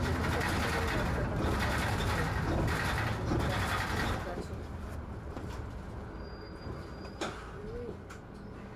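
Cabin noise of an articulated Mercedes-Benz Citaro G bus rolling downhill: engine and road rumble that drops away about halfway through as the bus slows almost to a stop. A brief high tone sounds near the end.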